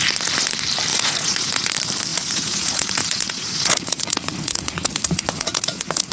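Dense, irregular crackling and popping over a steady hiss: sausage and eggs frying in a cast-iron skillet over campfire coals, with a wood campfire crackling close by.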